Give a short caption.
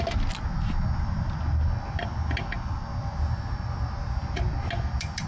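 Hand tools at work tightening bolts: a dozen or so short, sharp metallic clicks and clinks at irregular intervals, over a low steady hum.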